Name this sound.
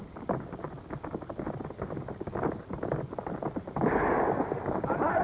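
horse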